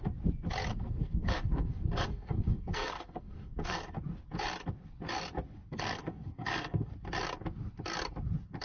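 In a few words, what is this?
ratchet wrench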